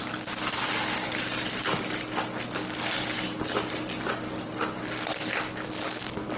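Close-miked chewing of a lettuce-leaf wrap (ssam) filled with braised pig's trotter: wet mouth sounds with many small, irregular crackles from the leaves.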